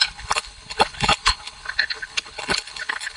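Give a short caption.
Scattered metallic clicks and clinks of a ratchet and socket being fitted to a 22 mm oxygen-sensor wrench on the exhaust.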